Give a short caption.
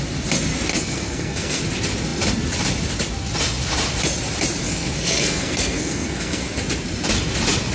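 Freight train of covered wagons rolling past.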